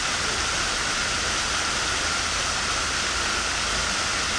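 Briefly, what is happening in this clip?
Circular fountain's arching water jets splashing down into its basin.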